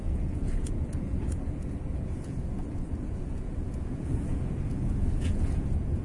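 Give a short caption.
Hino-chassis coach bus on the move: a steady low rumble of engine and road noise, with a few brief knocks or rattles.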